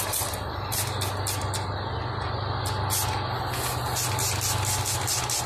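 Hand trigger spray bottle spritzing sugar water onto a package of honey bees: a run of short hissing squirts, irregular at first and then about four a second near the end.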